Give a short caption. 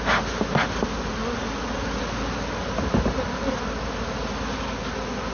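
Honey bees buzzing steadily over an open hive, a colony stirred up by frame-shaking and smoke.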